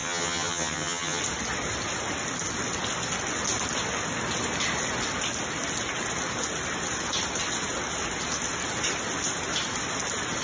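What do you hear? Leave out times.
Steady rain falling: an even hiss with scattered light ticks of drops.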